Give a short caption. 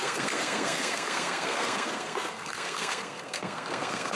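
Kayak paddle strokes splashing and lake water lapping.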